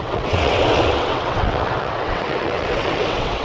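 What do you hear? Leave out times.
Small sea waves washing onto a rocky shore.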